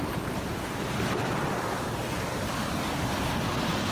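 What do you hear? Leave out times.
Small sea waves breaking and washing up over sand.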